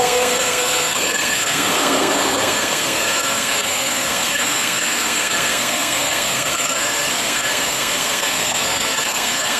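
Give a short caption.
HDPE pipe extrusion line running: a steady hissing machine noise with a constant high whine.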